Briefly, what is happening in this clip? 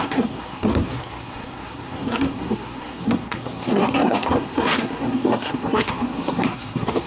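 Domestic cat chirping and chattering in several short bursts of quick stuttering calls, the excited sound a cat makes at prey it is watching outside the window.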